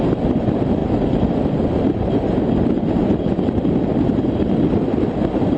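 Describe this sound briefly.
A car cruising at highway speed: a steady rush of wind and road noise with the engine's drone underneath, unchanging throughout.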